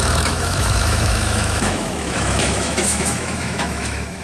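Diesel tractor engine running close by, with a loud rushing noise over it, dropping off near the end.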